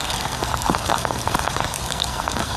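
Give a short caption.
Rain falling in a forest.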